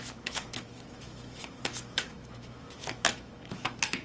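A deck of tarot cards being shuffled and worked in the hand, with cards pulled out and laid down: an irregular string of crisp card flicks and snaps, the sharpest about three seconds in.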